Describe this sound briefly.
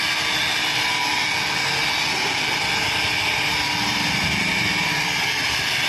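Electric rotary car polisher running with its buffing pad on the paintwork, a steady motor whine over a rushing noise.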